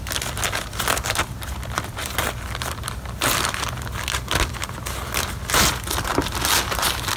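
Scissors cutting open a plastic courier mailer bag, the plastic crinkling and crackling as it is handled. The sound comes in short, irregular snips, with a few sharper ones in the second half.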